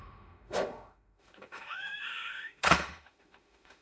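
A wooden cabin door shutting with a single sharp thud about three seconds in.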